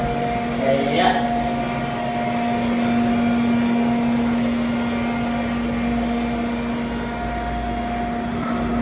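Kone elevator cab's ventilation fan running with a steady, loud hum and a fixed pitch.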